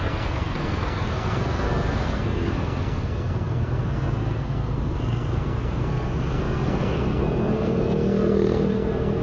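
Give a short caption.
Motorcycle engine running steadily while riding in city traffic, over a heavy low rumble of wind on the microphone.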